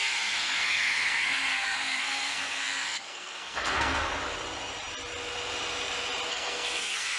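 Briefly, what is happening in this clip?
Power saw cutting through a steel pallet-rack upright. The cutting noise is steady.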